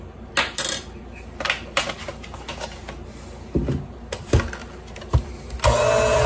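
A few scattered clicks and knocks, then about six seconds in an electric hand mixer switches on and runs steadily, beating creamy vanilla frosting in a plastic bowl.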